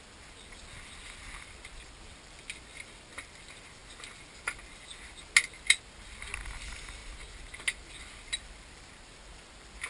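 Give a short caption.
Small wooden automaton parts being handled and fitted together by hand: scattered light clicks and taps.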